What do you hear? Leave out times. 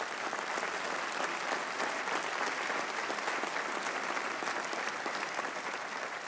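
Large audience applauding.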